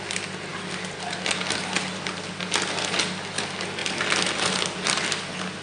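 Thin clear plastic bag crinkling as hands open it and reach in for a small rubber part, with irregular crackles that die away near the end.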